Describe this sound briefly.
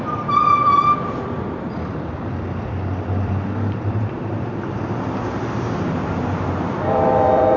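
Commuter train at a station, a low rumble throughout.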